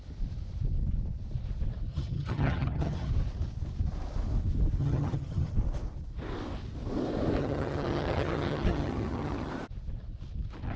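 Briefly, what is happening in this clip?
Wind buffeting the microphone over a snowboard carving on packed snow, with long hissing scrapes as the board slides; one of them comes as the board slides across a tube feature. The sound cuts off suddenly a couple of times.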